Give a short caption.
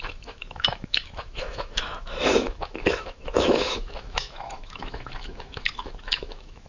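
Mouth sounds of eating spicy hotpot: noodles slurped in, with a few longer slurps, and many short wet clicks of chewing and biting throughout.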